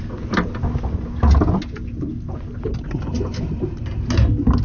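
A freshly landed snapper and the landing net on a boat deck: a series of irregular thumps and slaps as the fish flaps and is handled in the net, the loudest about one and a half seconds in.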